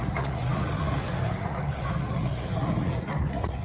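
Truck engine and road noise heard inside the cab as the truck drives off, a steady low rumble, with a sharp click about half a second in.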